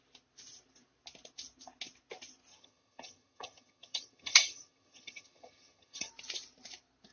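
Silicone spatula scraping blended onion purée out of a glass jar into a pan of tomato sauce: a run of short, irregular scrapes and taps against the glass, with one louder knock near the middle.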